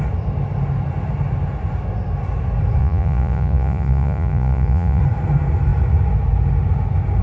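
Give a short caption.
Dubai Metro train running at speed, heard from inside the car: a steady heavy rumble of wheels on rail with a faint steady motor whine above it.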